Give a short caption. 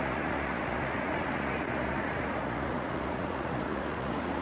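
Steady cabin roar of a Boeing 757-200 in flight, engine and airflow noise heard inside the passenger cabin.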